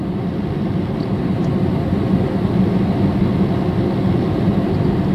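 Steady low rumble of a running vehicle engine.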